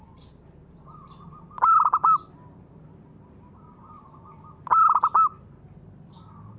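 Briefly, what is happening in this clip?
Zebra dove (perkutut) calling.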